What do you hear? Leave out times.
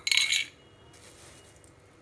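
A few short metallic clinks of small steel bowls being handled on the kitchen counter.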